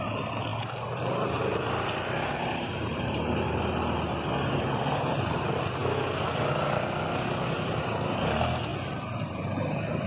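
Steady street traffic noise as a police pickup truck and a motorcycle drive past with their engines running.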